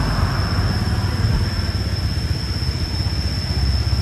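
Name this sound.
vehicle engine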